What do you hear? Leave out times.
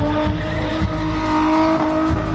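A car engine held at high revs during a burnout, its note staying nearly steady throughout, over the noise of spinning tyres.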